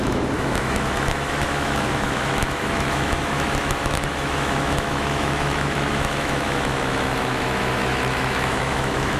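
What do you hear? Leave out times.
Paramotor engine and propeller running steadily in flight, its pitch drifting slightly up and down as the throttle changes.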